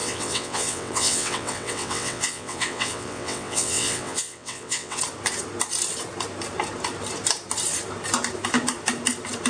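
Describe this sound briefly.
Metal spoon stirring a thick mustard-paste and mustard-oil marinade in a stainless-steel tiffin box, with quick repeated clinks and scrapes of spoon against steel.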